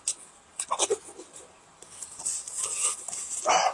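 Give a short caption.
Close-miked eating sounds from a person chewing a boiled egg with their mouth full.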